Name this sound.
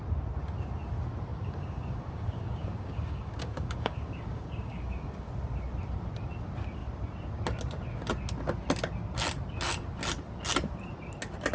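ratchet handle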